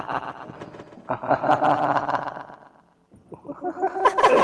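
Experimental horror sound collage: distorted, layered voices crossed by rapid sharp clicks. It drops out briefly about three seconds in, then builds to a loud burst near the end.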